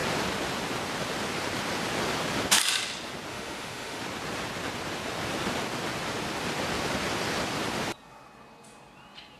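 A single sharp air-rifle shot about two and a half seconds in, over a steady hiss that cuts off suddenly near the end.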